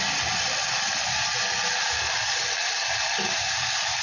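Hot oil sizzling steadily in a pressure cooker, with mustard and cumin seeds and a spoonful of spice paste frying in it: the tadka stage of cooking.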